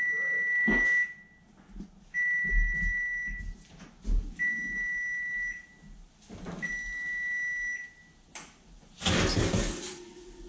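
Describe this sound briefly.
Electric range's timer alert.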